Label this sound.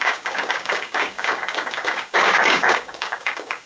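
applause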